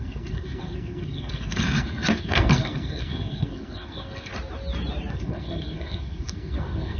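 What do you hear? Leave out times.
Vegetables being cut by hand on a wooden cutting board.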